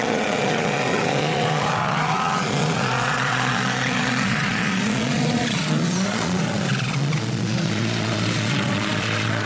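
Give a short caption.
Several snowmobile engines at full throttle as a group races up the hill, their pitches weaving up and down over one another above a steady low drone.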